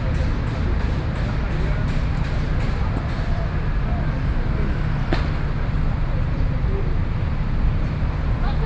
YiJiang Park, Taipei City - Holiday in the Park
Holiday in the Park, Sitting in the park, Traffic Sound, Birds sound, Many people leave to go back to the traditional holiday southern hometown
Please turn up the volume a little. Binaural recordings, Sony PCM D100+ Soundman OKM II
Zhongshan District, Taipei City, Taiwan, 4 April 2014